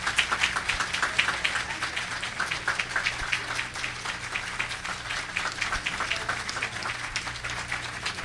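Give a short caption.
Audience applauding.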